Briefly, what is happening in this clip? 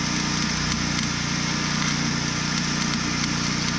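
Stick-welding arc crackling and hissing steadily as a rod burns along a steel joint, over the steady hum of a small engine running.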